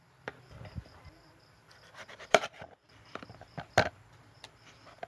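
Kitchen knife chopping a peeled bottle gourd into chunks, with a few sharp, irregular knocks as the blade cuts through and hits the plate beneath. The loudest knock comes about two seconds in and another about three and a half seconds in.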